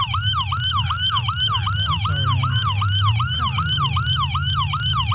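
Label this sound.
siren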